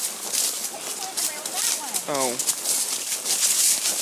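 Horses walking on a leaf-covered dirt trail: hoof steps through dry leaf litter, heard as a scatter of irregular short clicks and rustles.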